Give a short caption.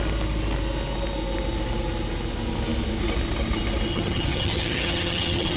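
Motorcycle engine running steadily while riding in traffic, heard from on the bike.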